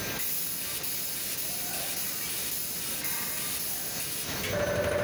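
Steady hissing as molten iron is poured from a ladle into sand casting moulds, over the general noise of the foundry floor. A steady humming tone joins near the end.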